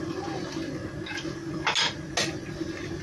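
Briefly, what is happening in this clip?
A wooden spoon knocking and scraping against a stainless steel pot as stew is scooped out. It gives a few scattered clicks.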